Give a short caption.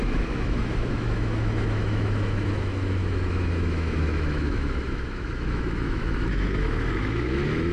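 2022 BMW S1000R's inline-four engine pulling through the gears: the pitch climbs and drops back at each upshift in quick runs, with long falling stretches as the bike rolls off between them.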